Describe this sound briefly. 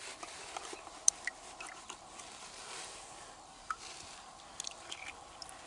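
Small knife working through a freshwater pearl mussel's wet flesh as pearls are pried out: scattered wet, crunchy clicks and squelches at irregular intervals, a few sharper than the rest.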